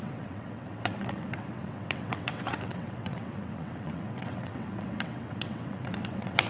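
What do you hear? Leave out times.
Foil-lined plastic snack pouch crinkling and crackling as it is handled, squeezed and torn open, in irregular bursts of sharp crackles over a low steady hum.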